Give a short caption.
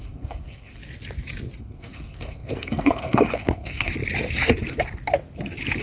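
Scattered sharp clicks and light sloshing and splashing of shallow pond water as a person wades and handles a fishing net in it.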